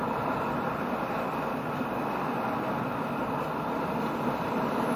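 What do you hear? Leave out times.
Yamaha Jupiter MX 135 motorcycle riding along at a steady speed.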